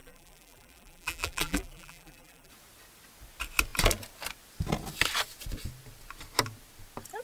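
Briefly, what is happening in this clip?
Crop-A-Dile metal hole punch snapping 3/16-inch holes through cardstock index cards.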